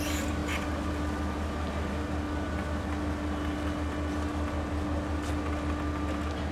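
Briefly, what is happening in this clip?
Steady low drone of a moored ro-ro ferry's engines running at the quay.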